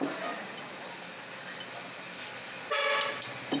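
A vehicle horn sounds once, briefly, about three seconds in: a steady, bright tone lasting about half a second, loud over an otherwise quiet background with a few faint ticks.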